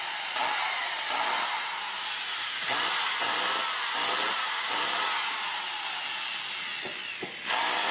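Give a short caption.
Makita 3/4-inch hammer drill's motor running at speed.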